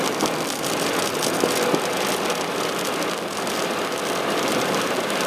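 Honda Jazz 1.3 four-cylinder engine running at a fairly steady pitch over a constant rush of road noise, with two short knocks about one and a half seconds in.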